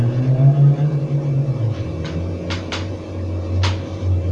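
A low steady hum, with four short clicks about two to four seconds in as an office swivel chair is turned round.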